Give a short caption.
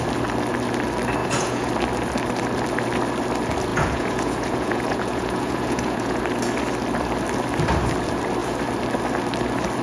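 Peach and date jam boiling vigorously in a pan, a steady bubbling with a few brief louder clicks.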